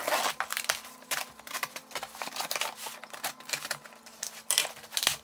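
A cardboard shipping box being opened by hand: packing tape torn off and the flaps pulled back, a busy run of crackles, rips and scrapes of tape and cardboard.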